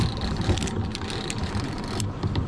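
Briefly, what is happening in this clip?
Outboard motors running steadily, with irregular knocks and rubbing from handling a heavy rod and big-game lever-drag reel during the fight with the fish.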